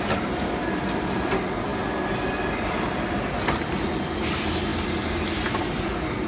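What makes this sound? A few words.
lathe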